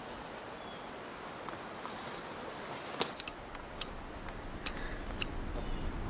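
Dry twigs clicking and snapping as kindling is stacked in a fire pit: a handful of sharp clicks from about halfway in.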